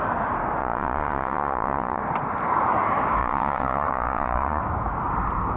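Wind buffeting the microphone of a bike-mounted action camera while cycling: a low rumble under a steady rushing noise, swelling louder for a couple of seconds midway.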